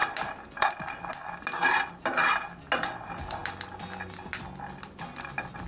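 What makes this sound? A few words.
spoon in pan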